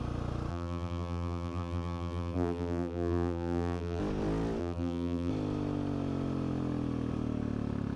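Husqvarna 701 Supermoto's big single-cylinder four-stroke engine running steadily through Wings aftermarket silencers, then a sharp throttle opening about two and a half seconds in. The revs climb for a couple of seconds and then slowly fall away as the front wheel is lifted in a wheelie. The owner thinks the silencers need repacking.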